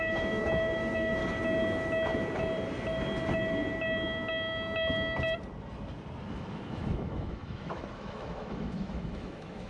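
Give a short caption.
Level crossing bell ringing in a steady, evenly repeating ding, with the low rumble of the Toyama Chiho Railway Alps Express electric train pulling out across the crossing.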